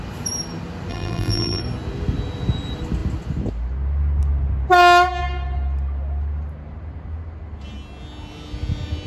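X'Trapolis electric train rumbling along the rails with a few brief wheel squeals, then a single horn blast of about a second and a half, about four and a half seconds in. Near the end the traction motors' whine climbs in pitch as the train gathers speed.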